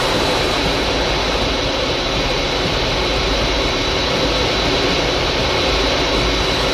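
Cruise missile's jet engine in flight, a steady roar with a thin high whine running through it, cutting off suddenly at the end.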